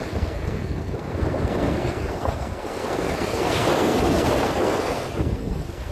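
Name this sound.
sea waves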